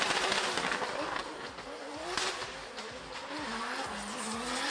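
BMW M3 drift car sliding sideways, its engine revs rising and falling in quick waves as the driver works the throttle, over the hiss and squeal of the spinning rear tyres on tarmac.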